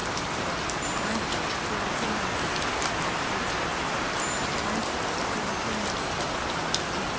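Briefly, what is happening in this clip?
Steady rain falling, with the patter of many individual drops.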